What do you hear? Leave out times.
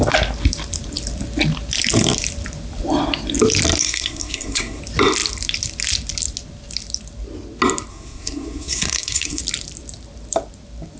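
Close-miked chewing of crunchy green onion kimchi and black bean noodles.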